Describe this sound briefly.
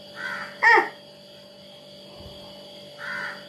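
A crow cawing: a faint call.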